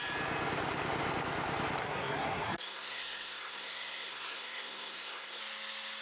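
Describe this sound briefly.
A table saw cutting a red wooden axe-handle blank, with the sound changing abruptly a few times.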